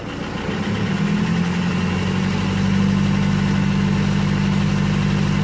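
Mercedes CDI common-rail diesel engine running, its revs rising from idle about a second in and then holding steady at a higher speed. This is during an injector correction check, which points to leaking injectors on cylinders one and four.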